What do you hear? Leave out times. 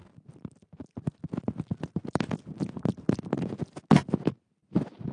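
Close mouth sounds on the inline microphone of wired earbuds.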